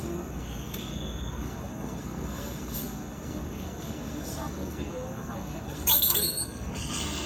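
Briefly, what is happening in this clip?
Tropical forest ambience: a steady high-pitched insect drone over a low rumble.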